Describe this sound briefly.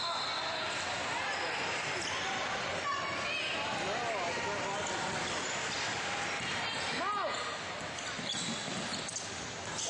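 Basketball game sound on an indoor hardwood court: a ball bouncing, with players' and spectators' voices calling out, in a large echoing gym.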